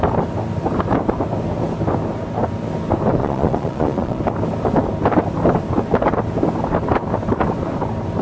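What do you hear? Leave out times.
Motorboat underway across choppy water: a steady engine drone under the irregular slap of the hull on the waves, with wind buffeting the microphone.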